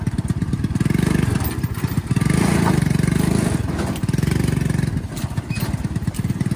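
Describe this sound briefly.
Engine of a David 995 farm tractor running hard under load as it hauls its trailer over rough ground.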